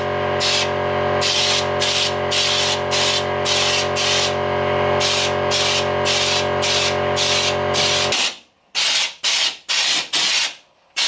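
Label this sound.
spray gun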